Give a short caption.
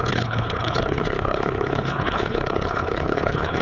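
New off-road machine's engine being run in while driving over sand, its pitch stepping up and down as speed changes, under a steady rushing noise.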